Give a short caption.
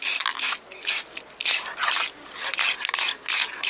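Rattle of the mixing ball in an aerosol spray-paint can being shaken.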